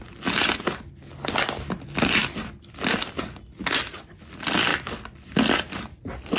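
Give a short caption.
Slime being squeezed and pressed by hand, giving off a run of sharp pops and crackles.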